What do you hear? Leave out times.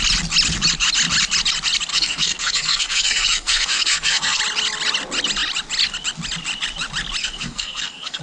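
Red-billed leiothrix nestlings begging at the nest.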